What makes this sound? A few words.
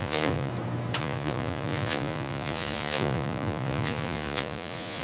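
machinery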